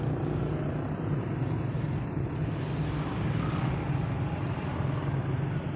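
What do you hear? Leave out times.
Steady street traffic noise with a low rumble, heard from a bicycle riding through traffic of motor tricycles and motorcycles.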